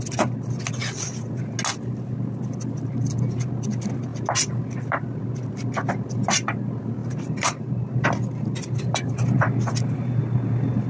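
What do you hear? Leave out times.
Large kitchen knife cutting the rind off a pineapple on a plastic cutting board: a long irregular run of sharp taps as the blade strikes the board, mixed with short rasping slices through the skin. A steady low hum runs underneath.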